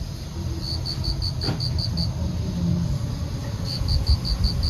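Rapid high chirps, about five or six a second, coming in short trains that repeat every couple of seconds, over a low rumble of wind on the microphone. There is one short tap about a third of the way in.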